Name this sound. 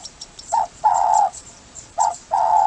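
bird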